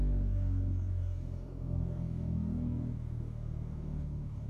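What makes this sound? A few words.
car engine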